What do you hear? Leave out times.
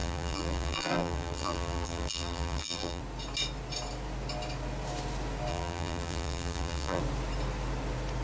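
A young crow's beak pecking at something hard, making sharp clinking taps.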